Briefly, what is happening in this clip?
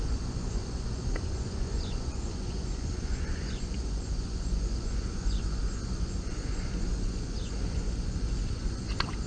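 Outdoor pond-side ambience: a steady high-pitched chorus of insects.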